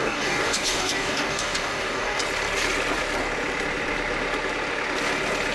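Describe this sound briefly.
Sailboat's inboard auxiliary engine running steadily.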